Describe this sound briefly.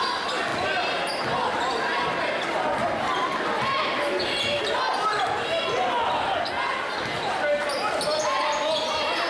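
Gymnasium crowd chatter over basketballs bouncing on the hardwood court.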